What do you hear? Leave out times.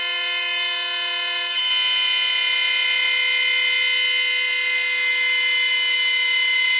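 Several small plastic toy horns taped into the neck of a big latex balloon, blowing together in a loud, steady, held chord as the air escapes through them.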